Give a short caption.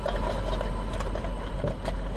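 Fingers picking and scratching at a cardboard toy-car box and the die-cast car inside.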